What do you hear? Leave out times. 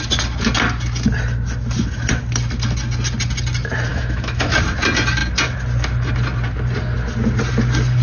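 Hands handling plastic fuel-line quick connectors and hoses on a fuel tank's pump module: repeated clicks, rubs and scrapes.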